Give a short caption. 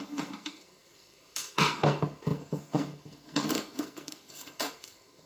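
Hands and a screwdriver working on a stereo unit's plastic casing: irregular clicks, taps and knocks as screws are taken out and the case is shifted and pulled off its metal chassis.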